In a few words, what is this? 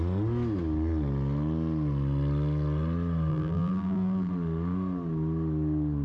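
UTV engine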